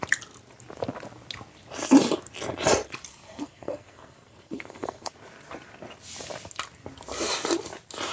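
Close-miked eating sounds: a man biting and chewing curry-soaked rice and meat eaten by hand, with wet mouth sounds in irregular bursts, the loudest about two to three seconds in.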